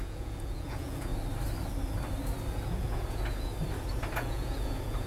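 Steady low hum inside a yacht's interior, with a faint wavering high whine above it and a few faint clicks.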